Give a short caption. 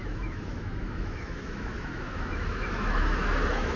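Street ambience with passing road traffic: a steady rumble of vehicles.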